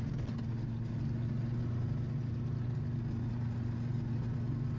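Off-road 4x4's engine running steadily under load while driving through swamp mud, heard from inside the cab.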